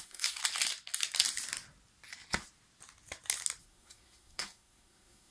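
Foil trading-card booster pack wrapper crinkling as it is torn and pulled open. Then a few separate short clicks as the cards are handled.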